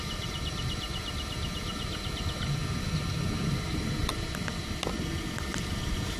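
Steady engine and road rumble heard from inside a moving car. A faint rapid ticking runs through the first few seconds. A few sharp clicks come about four to six seconds in.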